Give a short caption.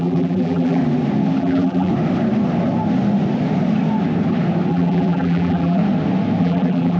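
A field of winged sprint cars racing on a dirt oval, several V8 engines running hard at once, their pitches overlapping and rising and falling as the cars go round the track.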